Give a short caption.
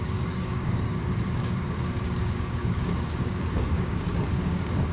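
Steady low rumble of a moving train heard from inside the passenger carriage, the wheels running on the rails.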